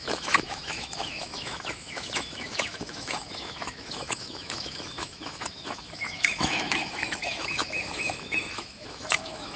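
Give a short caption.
Close-up chewing: wet mouth clicks and smacks as a mouthful of fish larb with raw herbs is chewed.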